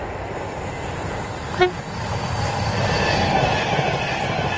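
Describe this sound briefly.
Class 390 Pendolino electric train approaching and passing at speed.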